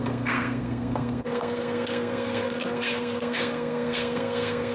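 A butter knife spreading butter across slices of bread, a run of short, soft scraping strokes about one to two a second, over a steady low hum.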